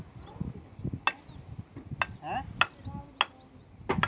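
Hammer blows on wooden roof battens: about five sharp, ringing knocks at an uneven pace, roughly one every half second to second.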